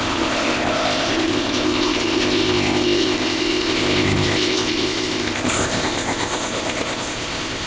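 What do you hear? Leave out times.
Concrete block-making machine and its feed conveyor running, a loud, steady mechanical hum and clatter.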